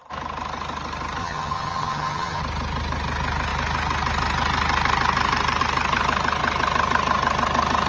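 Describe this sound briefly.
Deutz F4L912 four-cylinder air-cooled diesel engine running.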